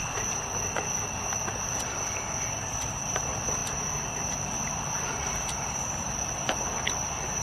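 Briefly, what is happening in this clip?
Steady high-pitched chorus of night insects with a faint low hum under it. A few sharp clicks or knocks break through.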